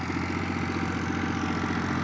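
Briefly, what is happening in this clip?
New Holland Al-Ghazi tractor's diesel engine running steadily under load while it drives a rotavator through the soil.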